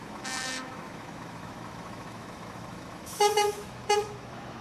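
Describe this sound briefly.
Truck horns tooting over the steady running of truck engines.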